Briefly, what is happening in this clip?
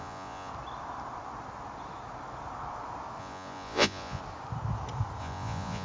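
A wedge striking a golf ball off the turf.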